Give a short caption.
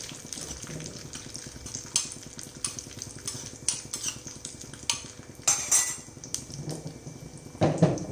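Cashews and raisins sizzling as they fry in ghee in a small pan, with a steel spoon stirring and clinking against the pan.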